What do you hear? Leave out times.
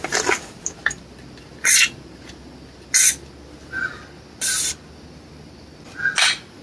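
Three or four short hisses of an aerosol lubricant being sprayed onto the shaft of a small oil-pump supercharger.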